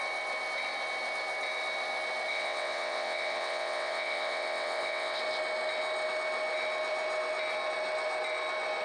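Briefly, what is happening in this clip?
Sound decoder in an HO-scale Athearn Genesis GP39-2 model locomotive playing diesel engine sound through its small onboard speaker, a steady drone with a high whine.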